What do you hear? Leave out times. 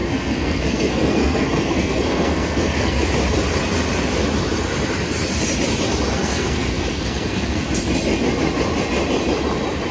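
Freight train cars (tank cars, a gondola and a centerbeam flatcar) rolling steadily past at a grade crossing, with a rumble and wheels clattering over the rail joints.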